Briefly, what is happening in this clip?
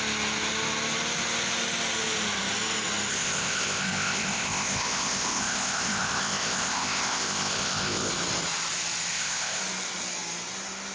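Turbocharged diesel pulling tractor running at full throttle under load as it drags a weight-transfer sled, its engine note wavering up and down.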